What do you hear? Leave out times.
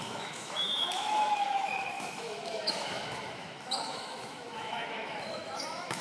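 Indoor volleyball play in a large, echoing gym: sharp thumps of the ball being hit, indistinct shouts and chatter from the players, and a few short high-pitched squeals.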